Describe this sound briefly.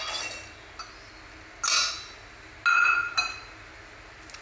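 Stainless-steel bowls clinking against the rim of a steel mixer-grinder jar as chopped vegetables are tipped in.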